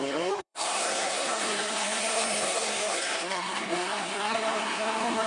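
Two-stroke motocross bike engines revving up and down over and over as riders accelerate and shift through the corners. The sound cuts out completely for an instant less than a second in.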